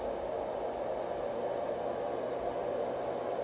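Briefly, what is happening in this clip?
Steady, even hiss with a faint low hum underneath.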